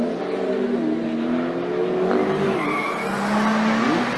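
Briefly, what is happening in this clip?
Supercars, among them a Ferrari F50 and a McLaren spider, accelerating away one after another with loud revving engines. Their notes climb repeatedly and drop back at each gearshift.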